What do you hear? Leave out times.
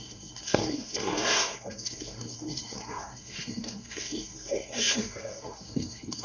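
Spatula stirring and scraping egg pulao rice on a tawa griddle.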